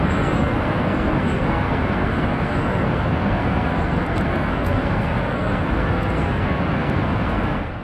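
Steady rush of a tall waterfall's falling water, more than 115 m high, with a few faint high chirps. The level drops shortly before the end.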